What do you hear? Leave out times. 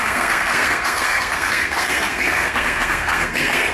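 Street procession noise: a crowd's voices with dense, rapid crackling, likely a string of firecrackers going off.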